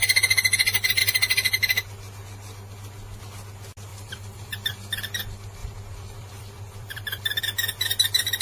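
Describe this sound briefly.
Blue-eared barbet (takur tenggeret) calling.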